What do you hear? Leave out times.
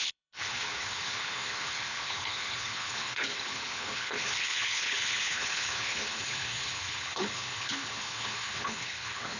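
Pork pieces frying in hot oil in a wok with onion and garlic.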